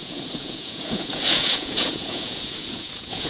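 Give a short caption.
Snow hissing and scraping under a rider's edges on a fast descent, in uneven surges as the turns bite, with wind on the microphone.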